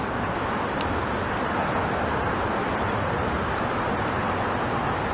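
Steady low outdoor background noise, with faint short high chirps about once a second.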